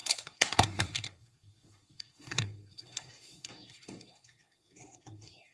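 Clicks, knocks and rustling of hands handling a CRT TV circuit board and pulling plastic wire connectors out of their sockets. A quick cluster of clicks comes in the first second, then a few more scattered knocks.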